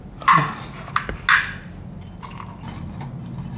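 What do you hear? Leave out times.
Metal tongs clinking against a stainless steel thermos lunchbox container as pancakes are set inside.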